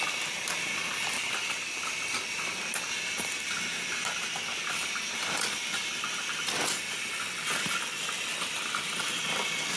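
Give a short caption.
Battery-powered Plarail toy trains running on plastic track: a steady whirring rattle of small motors and wheels, with a few sharp clicks.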